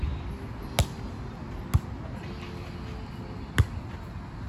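Volleyball being hit by players' hands and arms during a rally: three sharp slaps, about a second in, just before two seconds and near four seconds.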